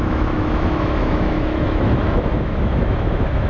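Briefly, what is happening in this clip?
A vehicle driving, a steady rumble of engine and road noise, with wind buffeting the microphone.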